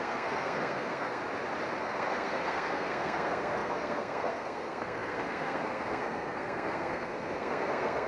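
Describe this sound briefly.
Rushing wind buffeting a bike-mounted camera's microphone during a fast road-bike descent, a steady roar of noise that swells slightly a couple of times.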